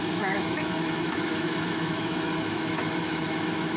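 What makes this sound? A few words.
frying pan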